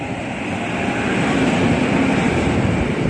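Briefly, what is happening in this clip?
A train passing by on the line.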